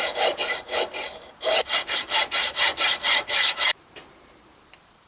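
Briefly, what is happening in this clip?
Hand hacksaw worked back and forth on the small motorcycle's carburetor held in a bench vise.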